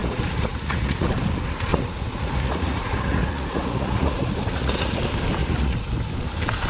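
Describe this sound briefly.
Wind buffeting the microphone of a camera riding along on a Canyon Neuron mountain bike going downhill, mixed with the rolling and rattling of the bike on the trail.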